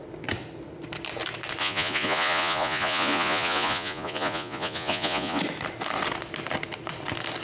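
Wrapper of an Upper Deck Artifacts hockey card pack being torn open and crinkled as the cards are pulled out. The crinkling starts about half a second in and is loudest in the middle.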